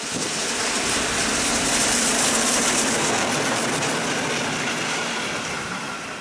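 DR class 52 steam locomotive 52 8141-5 with a coach passing through at speed: rumble of the wheels on the rails, building to its loudest about one and a half to two and a half seconds in, then fading as the train moves away.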